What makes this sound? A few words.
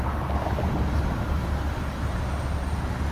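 locomotive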